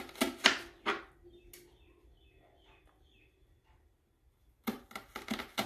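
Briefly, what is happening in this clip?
Kitchen knife dicing a red onion on a wooden cutting board.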